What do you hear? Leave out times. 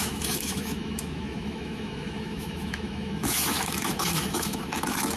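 Dry masa harina being scooped with a measuring cup and poured into a plastic bowl.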